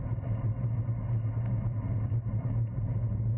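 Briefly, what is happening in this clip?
Loud, steady rumble of wind and road vibration picked up by a handlebar-mounted GoPro Hero 2 on a bicycle riding over wet pavement, with a deep hum that stays level throughout.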